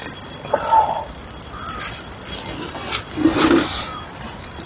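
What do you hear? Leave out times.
Scattered light knocks and clicks of handling on a small inflatable boat.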